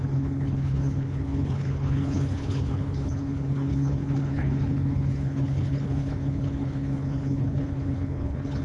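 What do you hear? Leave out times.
A small speedboat's engine running hard as it passes at speed, its pitch rising slightly.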